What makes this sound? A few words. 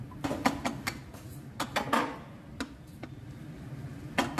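spatula and pan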